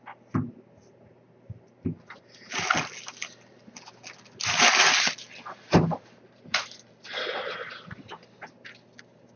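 Trading card packs and cards being handled: three short rustling bursts, the loudest about halfway through, with small clicks in between.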